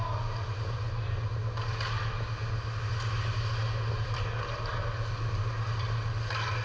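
Ice hockey play: several short, sharp skate scrapes and stick-and-puck clacks at irregular intervals, two close together near the end, over a steady low hum.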